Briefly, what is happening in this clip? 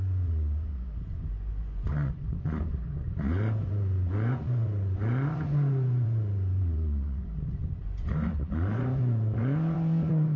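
BMW F90 M5 Competition's twin-turbo V8 revved while parked, heard at its quad exhaust tips: repeated quick throttle blips, each rising and falling in pitch, in groups of two or three with short pauses between. It begins in Efficient drive mode, as the revs are taken through the car's different modes.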